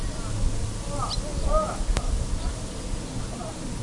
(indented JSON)
{
  "title": "kramnitse, western camp",
  "date": "2010-09-10 11:33:00",
  "description": "at the western camp - silent out of season ambience - some distant crows, some sounds of kids jumping on the nearby trampolin, a group of newcomers joining on the meadow - some wind moves\ninternational sound scapes - social ambiences and topographic field recordings",
  "latitude": "54.71",
  "longitude": "11.26",
  "altitude": "1",
  "timezone": "Europe/Copenhagen"
}